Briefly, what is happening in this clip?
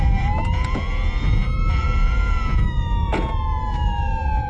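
Several emergency vehicle sirens wail together, their pitches rising and falling out of step, over a low rumble.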